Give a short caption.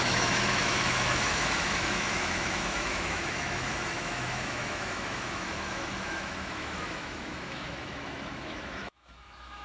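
Buses driving past at the roadside: a coach passes.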